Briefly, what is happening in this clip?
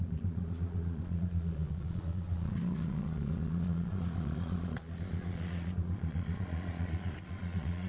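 A gas welding torch flame hissing as it heats and welds a scooter's steel chassis, over a steady low mechanical drone that runs the whole time.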